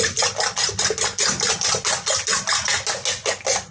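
Fork beating eggs in a ceramic bowl, clicking against the bowl about seven times a second, then stopping just before the end.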